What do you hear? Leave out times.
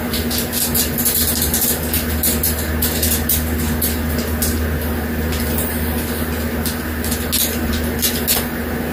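A fine paintbrush lightly ticking and scratching on glossy photo paper in short, scattered strokes over a steady low hum.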